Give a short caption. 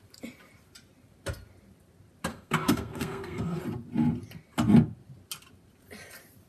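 Handling and movement noise of a child moving about near the camera: scattered knocks and sharp clicks.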